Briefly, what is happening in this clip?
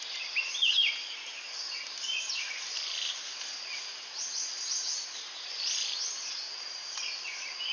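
Birds chirping over a steady, high-pitched insect drone.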